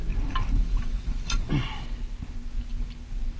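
A few sharp clicks and knocks from fishing gear handled in an aluminum boat, over the low steady hum of a small outboard motor.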